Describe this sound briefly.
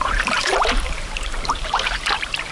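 Canoe being paddled on calm water: irregular paddle strokes and splashes in the water over a low rumble.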